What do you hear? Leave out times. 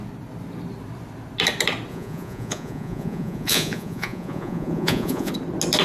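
Allen wrench clicking and tapping in the socket-head bolts of a Microlux mini lathe's compound rest as they are loosened: a scattered run of light, sharp metal clicks, several in quick pairs and triples.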